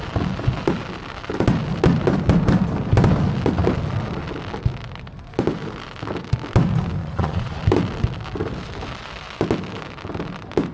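Aerial firework shells bursting in quick, irregular succession: many sharp bangs, some in clusters, with a low rumble of echoes between them.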